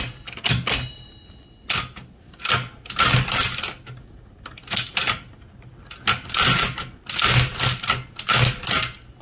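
Toshiba BW-3112 Japanese kanji typewriter typing characters: sharp mechanical clacks and clicks in uneven groups about every second, with short quiet gaps, loudest about three and a half and seven and a half seconds in.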